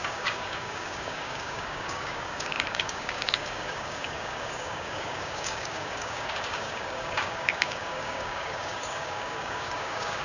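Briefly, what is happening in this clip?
A cat eating dry treats.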